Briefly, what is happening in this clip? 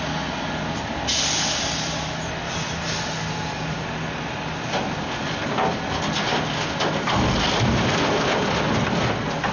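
Diesel engines of a Liebherr R974B crawler excavator and a Mercedes-Benz SK dump truck running steadily.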